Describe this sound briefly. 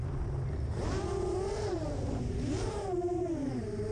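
ImpulseRC Alien race quadcopter's brushless motors and propellers whining, heard from the onboard camera.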